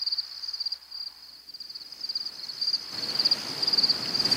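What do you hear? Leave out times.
Ambient percussion soundscape: a steady high, rapidly pulsing chirp like insects.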